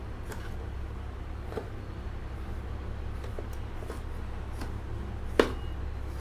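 Metal spoon stirring coarse ground pickle spice mix in a large bowl: soft scraping with scattered light clicks, and two sharper knocks of the spoon against the bowl in the second half. A steady low hum runs underneath.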